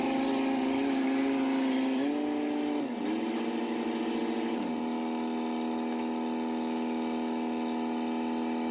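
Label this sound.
crawler engine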